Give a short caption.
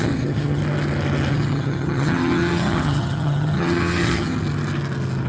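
Engines of lifted mud trucks on big tractor tires being revved hard again and again, the pitch sweeping up and down in repeated surges. The sound comes from several trucks in turn.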